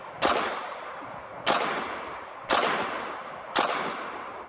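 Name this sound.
pistol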